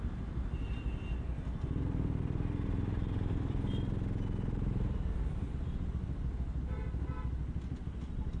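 Bajaj Pulsar NS200's single-cylinder engine running under the rider, getting louder about two seconds in and holding for a few seconds before easing off.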